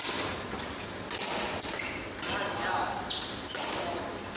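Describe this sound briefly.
Badminton rally.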